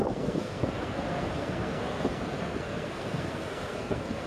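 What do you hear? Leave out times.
Choppy sea waves washing and breaking against a rock and concrete-tetrapod breakwater, with wind buffeting the microphone.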